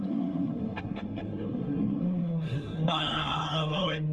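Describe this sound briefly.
Nissan 370Z's V6 engine under way, its note rising and falling in pitch as the revs climb and drop through the gears.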